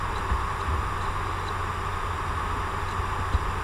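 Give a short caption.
Steady background hiss with a low hum underneath, unchanging throughout, from the recording's microphone and room noise; nothing else happens.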